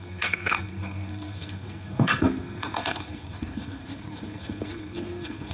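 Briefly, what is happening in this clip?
Screwdriver clicking and scraping against the screws and rear cover of a PA horn driver unit.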